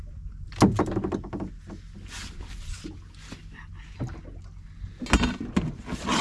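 Handling noise on a boat deck: a few sharp knocks and short rustling bursts as a caught fish is taken off the hook and held up, over a low steady rumble.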